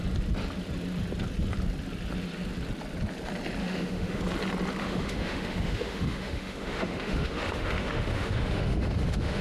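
Mountain bike on a dirt trail: wind buffeting the microphone over a low rumble of tyres on the ground, with scattered knocks and rattles from the bike, getting louder near the end.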